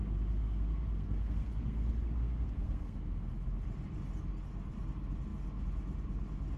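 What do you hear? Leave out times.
Scania NewOmnicity city bus heard from inside the passenger cabin while under way: a steady low engine and road rumble, with a faint whine that rises and falls a few times.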